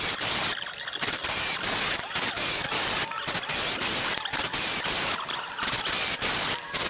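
Makita 6093D 9.6 V cordless drill driving and backing out a 2-inch wood screw, the motor running in repeated spurts with brief pauses between them.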